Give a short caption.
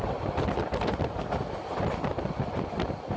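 Sonar Bangla passenger train running at speed, heard from an open carriage window: rushing wind and a dense, steady clatter of wheels over rail joints and points.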